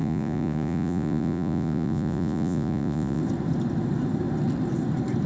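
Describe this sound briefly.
Steady drone of an airliner cabin in flight: engine and airflow noise heard from inside the cabin at a window seat.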